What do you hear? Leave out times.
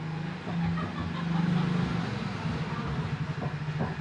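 Honda Mega Pro's air-cooled single-cylinder four-stroke engine running at idle, a steady low hum with a pulsing beat.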